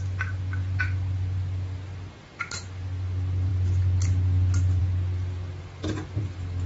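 A handful of faint metallic clicks and taps from steel tweezers working against a brass lock cylinder as its pins and springs are picked out, the sharpest about two and a half seconds in, over a low steady hum.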